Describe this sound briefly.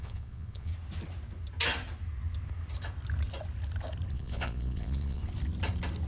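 Water running and pouring at a kitchen sink, with a few scattered light knocks, over a low rumbling drone that grows steadily louder.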